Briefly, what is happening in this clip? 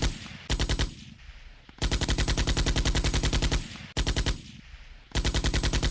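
Automatic gunfire in six bursts, alternating short and long: a rapid, even string of shots in each.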